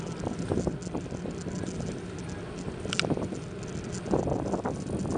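Wind rushing over the microphone and the tyre noise of a bicycle rolling along a paved road, with scattered small clicks and rattles and one sharp click about three seconds in.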